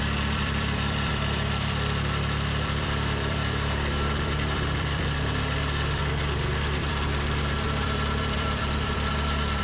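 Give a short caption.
Volvo 235EL excavator's diesel engine running steadily with a low drone.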